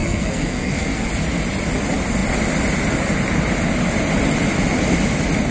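Steady rushing noise of sea waves and surf, even and unbroken, with no single crash standing out.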